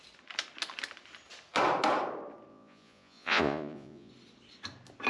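Metal tools and parts handled on a wooden workbench: light clicks, then two loud knocks each with a short metallic ring as heavy metal pieces are set down, and a few more clicks near the end.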